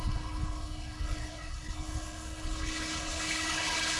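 Electric RC helicopter's brushless main and tail rotors running at flight speed with a steady tone as it lifts off and climbs, growing louder and higher-toned from about three seconds in. A few low thumps come near the start.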